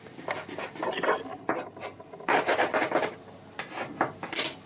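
A blade cutting through a date-filled semolina dough log and scraping on the tabletop in several short strokes, the sharpest near the end.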